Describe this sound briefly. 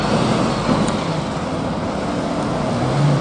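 Road traffic crossing a level crossing: a lorry.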